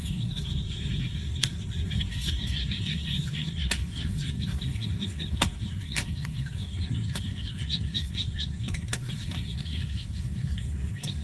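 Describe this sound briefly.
Insects trilling on and off in one high, even band over a steady low rumble, with scattered faint clicks.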